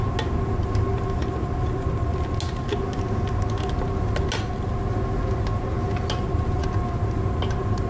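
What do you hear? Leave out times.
Tools and metal power-supply parts being handled on a cloth-covered table: a scattering of sharp small clicks and taps.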